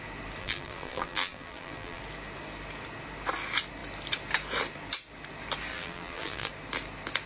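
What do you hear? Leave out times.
Close-up eating of shell-on shrimp in chili sauce: irregular crunches and cracks of shell, wet sucking and lip smacks, over a steady low hum.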